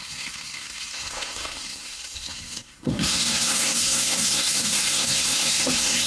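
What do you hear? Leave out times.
A stiff-bristled hand brush scrubbing a wet, rust-remover-coated steel cleaver blade in rapid back-and-forth strokes, loosening the softened rust as black sludge.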